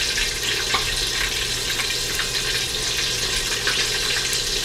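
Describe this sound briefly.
Hot oil sizzling and crackling steadily as buttermilk-battered chicken fries.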